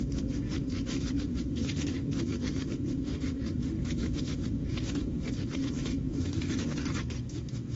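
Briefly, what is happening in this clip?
Soft badger shaving brush swirling soap lather on the face: faint, irregular scratchy swishing strokes over a low steady room hum. This is face-lathering, working freshly added water into a lather that was not yet slick enough.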